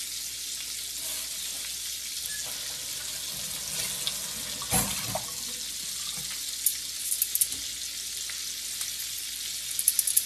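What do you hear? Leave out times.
Salmon fillets frying in melted butter in a nonstick pan.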